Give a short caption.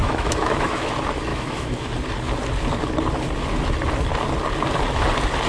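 A fat bike on 26x4.8 Maxxis Colossus tyres rolling over a rocky gravel trail, with wind buffeting the microphone. Knocks and rattles come as the bike goes over stones.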